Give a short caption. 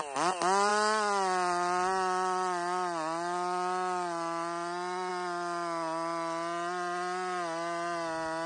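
Stihl MS 261 C 50cc two-stroke chainsaw with a custom-built muffler, run at full throttle while bucking a poplar log; its pitch sags a little as the chain loads up in the cut.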